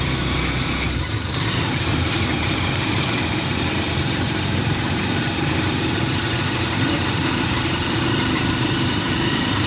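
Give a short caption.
A vehicle engine running steadily with a constant hum.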